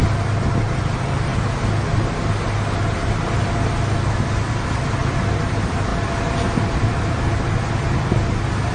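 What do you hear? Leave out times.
A landing craft's engines drone steadily at sea, a constant low hum, while seawater washes across its open steel main deck, with wind on the microphone.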